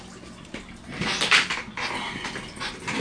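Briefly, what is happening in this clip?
Handling noises.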